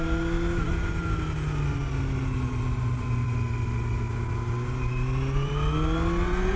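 Yamaha sportbike engine under way, its pitch slowly falling for about five seconds as the rider rolls off the throttle, then rising again near the end as he accelerates, with wind rushing past the tank-mounted camera.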